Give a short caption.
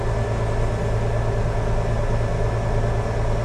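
Farm tractor's diesel engine running steadily, a constant low hum heard from inside the closed cab.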